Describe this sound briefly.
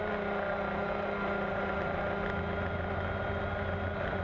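Motors and propellers of a radio-controlled FPV aircraft, heard from on board, running at a steady pitch in flight, with a low gusty rumble of wind on the microphone.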